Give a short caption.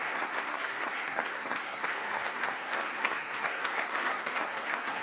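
Banquet audience applauding steadily in a large hall, a dense patter of many hands clapping.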